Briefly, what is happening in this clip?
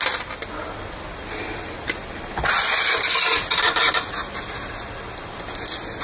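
Light clicks and scratching of a small hand tool and wire being worked into the foam nose of a model airplane.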